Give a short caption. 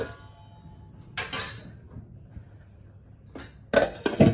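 Stainless steel pot, spoon and lid clinking and clattering: a few light knocks and a short metallic ring as the spoon comes out.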